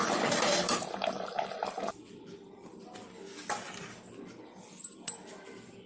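A metal ladle scraping and clinking against an aluminium pressure cooker as thick chickpea curry is stirred for about two seconds. Then come a few sharp clinks of steel dishes, the loudest about four and a half seconds in.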